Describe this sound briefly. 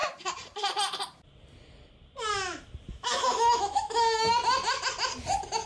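Baby laughing again and again in high-pitched peals.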